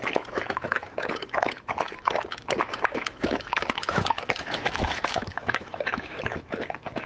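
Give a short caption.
Black Labrador eating dry kibble from a glass bowl: a dense, continuous run of crunching and chewing, with its muzzle pushing through the food.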